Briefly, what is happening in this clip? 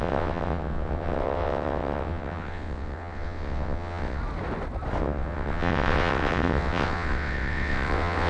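Airflow buffeting the microphone of a paraglider pilot's camera in flight.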